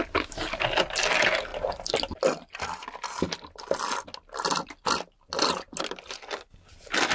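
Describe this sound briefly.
Close-miked eating sounds of a Burger King burger: soft wet chewing with irregular mouth clicks and smacks.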